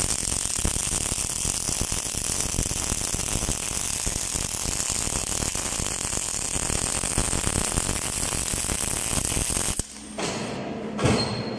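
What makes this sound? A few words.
welding arc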